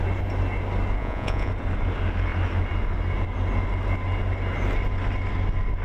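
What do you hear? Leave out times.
VIA Rail F40PH-2 diesel locomotive sounding its multi-note horn in four blasts, long, long, short, long: the standard grade-crossing signal. After the last blast the low rumble of the diesel engine and the train on the rails grows steadily louder as the passenger train approaches.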